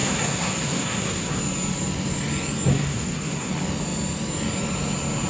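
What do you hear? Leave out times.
Walkera V400D02 electric RC helicopter in flight: a high steady motor whine over the hum of the spinning rotor blades, the whine's pitch wavering a little as the throttle changes. A few short sharp knocks are scattered through it.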